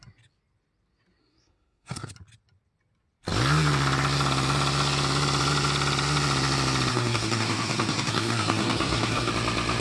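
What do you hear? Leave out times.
O.S. MAX 95AX two-stroke nitro glow engine turning a wooden propeller.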